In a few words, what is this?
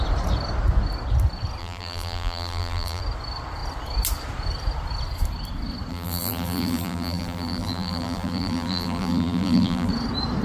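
insect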